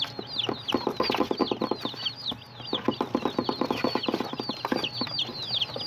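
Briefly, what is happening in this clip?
A boxful of baby chicks peeping continuously, many short high calls overlapping, each sliding down in pitch, with bursts of rustling and scuffling among them.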